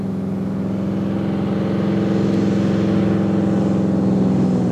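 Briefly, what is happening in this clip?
Cessna T207's turbocharged six-cylinder engine and propeller droning in a low pass, growing louder as it approaches.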